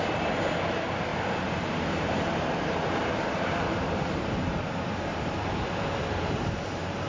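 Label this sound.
jet engine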